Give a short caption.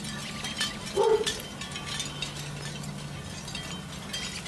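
Light clicks and taps of small plastic model-bus parts being handled and fitted together, over a low steady hum.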